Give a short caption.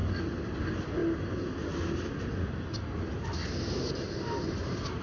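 Circus train's flatcars carrying trailers rolling past at close range: a steady loud rumble of steel wheels on rail, with faint clicks from the rail joints.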